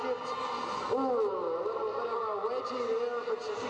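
An announcer talking over the public-address system, the words indistinct.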